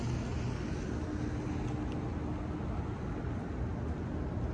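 City street traffic noise: a steady low rumble of passing vehicles.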